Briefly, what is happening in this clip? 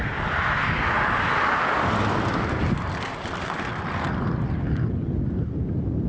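Renault 5 rally car passing at speed.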